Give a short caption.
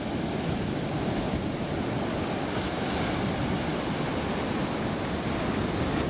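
Ocean waves breaking and washing up a beach.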